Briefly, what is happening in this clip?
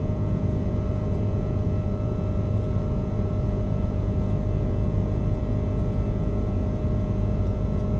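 Airbus A330-300 in its climb after takeoff, heard from the cabin beside the wing: its Rolls-Royce Trent 700 engines make a steady, loud low drone with several steady whining tones over it.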